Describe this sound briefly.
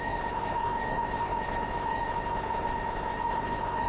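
A loud, steady, high-pitched tone held without change, with faint rapid crackling clicks beneath it.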